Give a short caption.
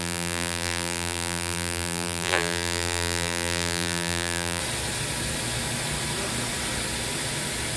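Comet 9" x 42" vertical milling machine being run.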